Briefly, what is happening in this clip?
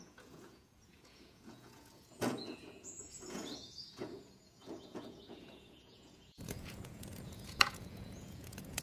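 Wood fire burning under a pot, a steady hiss with sharp crackling pops, and birds chirping now and then.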